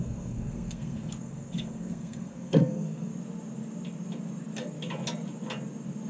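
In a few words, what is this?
electric ratchet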